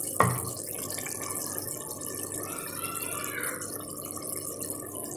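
Beef karahi simmering in a pot on a gas stove: a steady low bubbling hiss, with a single short knock about half a second in.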